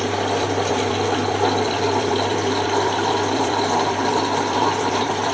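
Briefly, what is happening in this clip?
Beko WM5100S washing machine.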